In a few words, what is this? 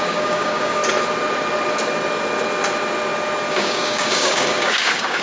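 printer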